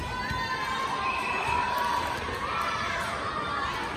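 Teenage girls' volleyball players shouting and cheering together, several drawn-out high calls overlapping, as a point is won.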